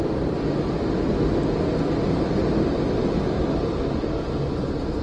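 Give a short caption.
A car driving slowly, heard from inside the cabin.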